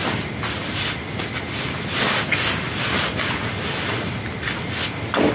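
Hands kneading bread dough on a floured plastic sheet: faint soft pressing and rustling, with one sharp thump near the end.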